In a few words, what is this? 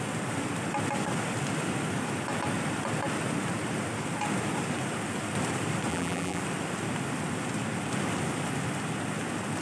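fork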